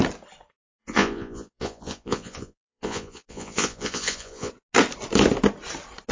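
Corrugated cardboard shipping box being torn open by hand along its pull-tab strip: irregular short bursts of ripping and scraping cardboard, with one louder, sharp rip about five seconds in.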